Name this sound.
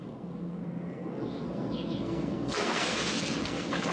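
water splash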